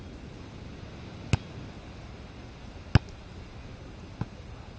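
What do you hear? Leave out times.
Volleyball being struck back and forth by hand and forearm during a beach volleyball rally.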